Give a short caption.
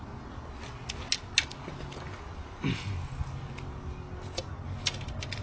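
Handling noise: scattered sharp clicks and rustles.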